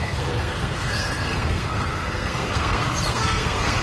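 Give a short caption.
A train running on nearby tracks, a steady low rumble with a few short, thin squeals over it.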